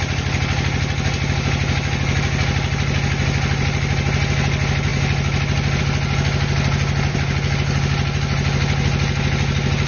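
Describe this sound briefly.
Large band sawmill running, its blade sawing a board off a teak log: a steady machine hum under the even hiss of the cut.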